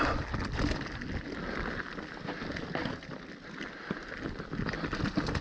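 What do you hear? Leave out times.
Mountain bike rolling fast down a rocky trail: tyres crunching over stones and the bike rattling, with many irregular knocks.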